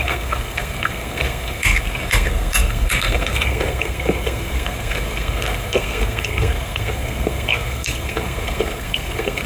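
Close-up chewing of a mouthful of taco soup with tortilla chips, with a quick run of sharp wet mouth clicks about one and a half seconds in and a few scattered clicks later.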